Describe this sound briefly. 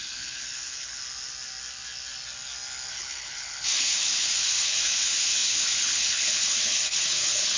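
Electric toothbrush buzzing steadily in the mouth during brushing.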